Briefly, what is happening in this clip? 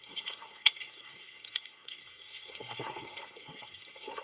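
Scuba diver breathing through a regulator underwater.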